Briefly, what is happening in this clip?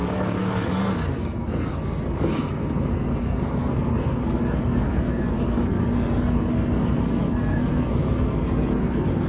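Dirt super late model's V8 engine heard from inside the cockpit, running at steady revs with an even drone.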